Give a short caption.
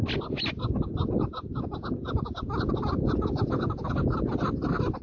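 Chukar partridges calling.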